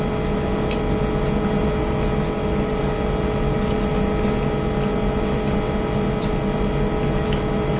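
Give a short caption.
Steady electrical hum with a few faint, scattered clicks and soft squishes of eating by hand: fingers mixing rice on a plate and chewing.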